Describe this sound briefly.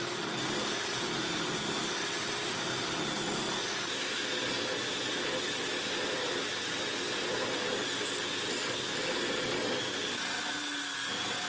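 Electric drill running steadily as a makeshift lathe, spinning an apple-wood handle while a blade scrapes and cuts the turning wood, with a steady high whine.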